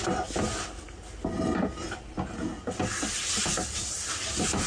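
A cloth rubbing over a frying pan as it is wiped clean, with a few light knocks as the pan is handled.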